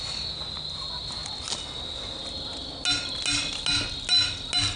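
Hammer blows on a steel driver rod, driving a Berkshire disposable stake into the ground: six sharp, ringing metallic strikes about two and a half a second, starting a little past halfway. A steady high insect drone sounds underneath.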